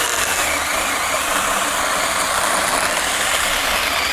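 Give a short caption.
BeiHong 6-inch 21 V cordless pruning chainsaw cutting through a log about 3¾ inches thick: a steady electric motor whine with the chain rasping through wood.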